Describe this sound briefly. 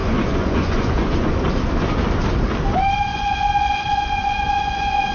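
Steam train hauled by Setesdalsbanen's Lok 6 running steadily along the track.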